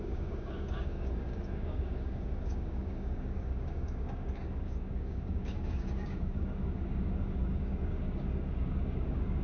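A vehicle engine running with a steady low drone, heard from inside a bus cabin.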